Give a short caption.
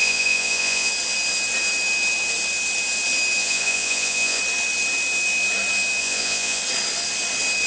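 Steady, even hiss of steam escaping from the standing steam locomotive 3265.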